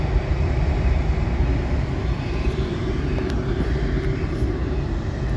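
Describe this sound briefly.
Airbus A380's four jet engines running steadily at low thrust as the airliner taxis past.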